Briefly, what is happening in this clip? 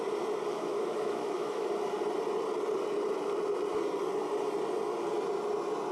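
Melting kiln firing with a steady, even roar while a flux-glazed crucible heats inside it.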